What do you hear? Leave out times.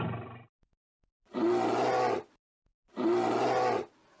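Bear roaring and growling.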